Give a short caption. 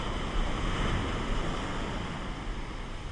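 Surf breaking and washing up the beach, with wind buffeting the microphone.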